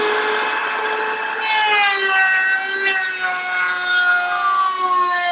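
Table-mounted router running at full speed with a steady whine while a strip of wood is fed past a quarter-inch ogee bit. From about two seconds in the bit bites into the wood, adding a cutting rasp, and the motor's pitch sinks slightly under the load.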